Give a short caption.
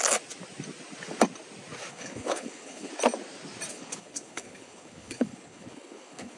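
Metal camping tools clinking and knocking in scattered clusters as they are taken from a tool roll and set on a plastic storage box lid.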